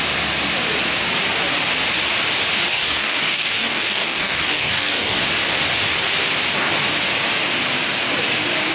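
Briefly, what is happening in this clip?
Heavy monsoon downpour: a steady, dense hiss of rain falling on flat concrete rooftops, with a few sharp taps of nearby drops.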